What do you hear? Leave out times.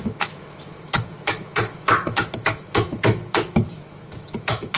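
A hand beating a thick, sticky flour-and-curd bonda batter in a bowl.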